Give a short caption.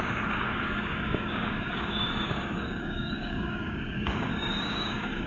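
Trolza-5275.05 Optima trolleybus standing at a stop, a steady low hum over street traffic noise.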